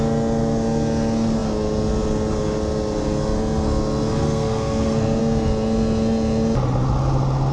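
Snowmobile engine running at steady high revs as the sled crosses snow, then dropping to lower revs about six seconds in as the throttle eases off.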